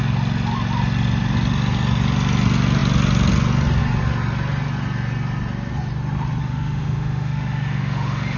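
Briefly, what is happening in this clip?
Countax A2050HE ride-on mower's Honda petrol engine running steadily while the mower is driven.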